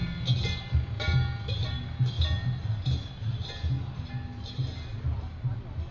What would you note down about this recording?
Temple festival festivals, Fireworks sound, traffic sound, Binaural recordings, Sony PCM D100+ Soundman OKM II